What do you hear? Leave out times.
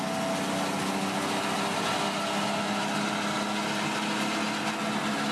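Drift car's engine heard from inside the cabin, running steadily at moderate revs, its pitch drifting slowly up and down as the car drives along the track.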